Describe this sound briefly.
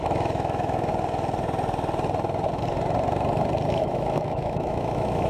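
Small pull-start go-kart engine with an aftermarket loud exhaust running steadily under way.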